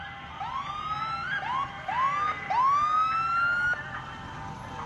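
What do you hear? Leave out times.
Emergency vehicle sirens of passing fire-rescue apparatus, sounding in repeated short rising whoops over the low run of the truck engines. Several short air horn blasts come in between the whoops.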